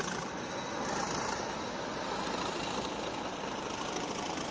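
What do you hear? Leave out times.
A slow-moving train passing close by.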